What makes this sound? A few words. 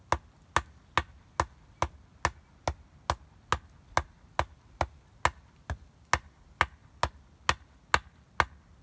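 stake pounding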